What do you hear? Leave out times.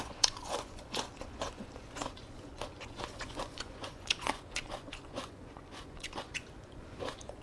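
A person chewing and crunching mouthfuls of raw lettuce and fresh vegetables wrapped with spicy salad, many small crisp crunches and wet mouth clicks at an irregular pace.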